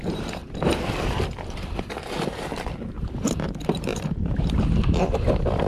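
Water rushing and slapping against a Hobie Revolution 13 pedal kayak's hull and outrigger float as it moves, with wind buffeting the microphone and a few scrapes; it grows louder in the second half.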